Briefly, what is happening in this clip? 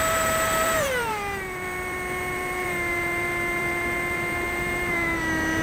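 Talon RC plane's motor and propeller heard from a camera on its tail.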